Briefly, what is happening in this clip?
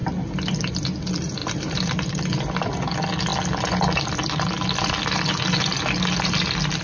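Whole striped-peeled eggplants frying in shallow olive oil in a pan.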